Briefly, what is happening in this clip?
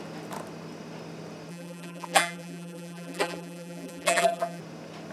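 A few separate clinks and knocks of kitchenware as a metal mesh sieve and a saucepan are handled and set down after straining milk.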